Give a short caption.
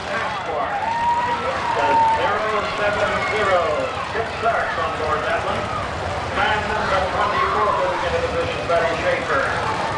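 Demolition derby cars' engines running under the overlapping chatter of a crowd.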